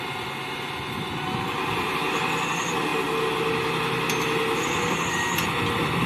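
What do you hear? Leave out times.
Daewoo wheeled excavator's diesel engine running under load as the hydraulics swing and raise the bucket.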